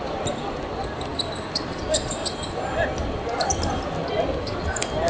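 Five-a-side football on a hard court: the ball being kicked, with many short, sharp high-pitched squeaks from players' shoes on the surface and players calling out to each other.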